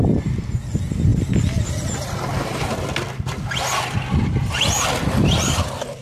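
Traxxas Slash 4x4 Platinum RC truck's brushless electric drive whining up in pitch in about three short bursts of throttle in the second half. A low wind rumble on the microphone runs underneath.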